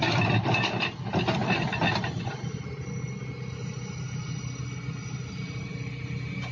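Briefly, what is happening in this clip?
Excavator diesel engine running steadily under load, with a faint hydraulic whine, while its bucket dumps soil into a steel truck dump bed.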